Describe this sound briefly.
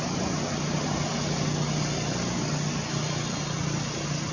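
Steady background rumble and hiss of engines or road traffic, swelling and easing slowly, with no distinct animal call standing out.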